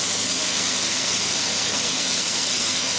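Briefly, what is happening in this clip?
Daewoo Mynx 540 CNC vertical machining center running under power.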